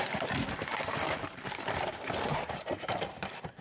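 Cardboard toy box and a plastic-wrapped tray handled and slid out of it: scattered rustling and scraping with light irregular knocks of card and plastic.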